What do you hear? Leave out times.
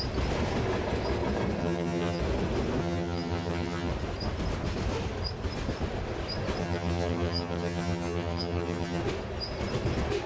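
Loaded coal hopper cars rolling past at steady speed: a continuous rumble with the clickety-clack of wheels over rail joints.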